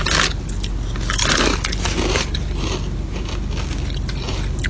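Crunching and chewing on kettle-cooked potato chips close to the microphone: a few crisp crunches in the first couple of seconds, then quieter chewing.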